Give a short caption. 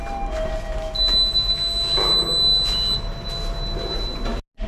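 Passenger lift (elevator) riding between floors.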